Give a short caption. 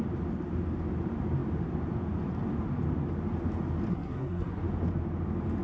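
A car driving steadily at road speed, heard from inside the cabin: a steady low rumble of tyres and engine, with a few faint clicks.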